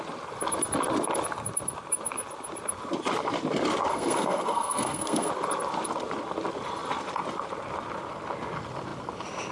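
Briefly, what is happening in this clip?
Heavily loaded Magicycle step-through e-bike rattling and knocking over a rough dirt two-track: irregular jolts and clatter over a steady rushing of tyres and air. A faint, high, rapid ticking comes and goes several times.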